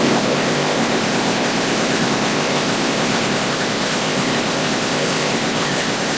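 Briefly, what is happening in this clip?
Steady rush of the Misol-Ha waterfall, a hiss of falling water that grows slowly louder.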